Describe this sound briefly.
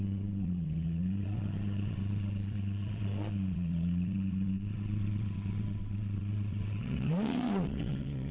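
Lamborghini Aventador's V12 engine idling through a loud aftermarket exhaust.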